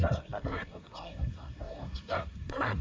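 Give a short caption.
Baby macaque crying in short, high-pitched whimpering calls, repeated over and over, with a low rumble underneath.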